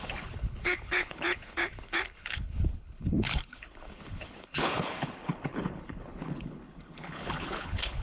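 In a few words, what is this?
duck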